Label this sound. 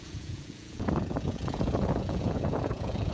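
engine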